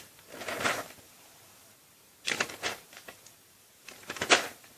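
Paper rustling as the pages of a toy catalogue are handled and turned, in three short bursts.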